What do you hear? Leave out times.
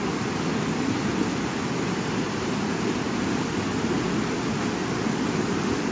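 Muddy flash-flood water rushing down a dry wash and tumbling over rocks, a loud, steady rush of churning water.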